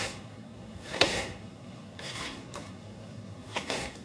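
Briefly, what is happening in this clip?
Kitchen knife cutting small red hot peppers on a plastic cutting board.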